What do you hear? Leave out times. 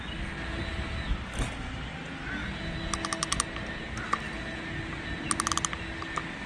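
Outdoor ambience of birds calling, including crow-like caws, over a low wind rumble on the microphone.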